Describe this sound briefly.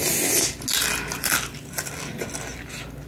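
Crunchy rolled corn tortilla chips (Fuego Takis) being bitten and chewed, with the snack bag crinkling as it is handled. The sounds come in irregular bursts.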